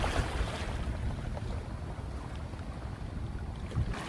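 Wooden fishing boat's engine running under way, a steady low rumble, with wind buffeting the microphone and water rushing along the hull. A brief low thump near the end.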